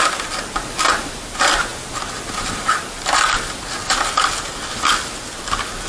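Plastic bubble wrap crinkling and rustling in a series of short, irregular bursts as hands pull and peel it off the packed rack.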